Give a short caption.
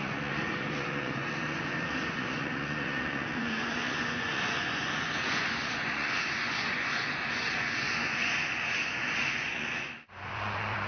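Claas Jaguar 880 forage harvester running under load, chopping grass and blowing it into a trailer, a steady engine hum with a higher whine.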